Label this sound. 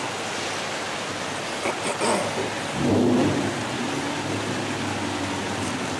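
background noise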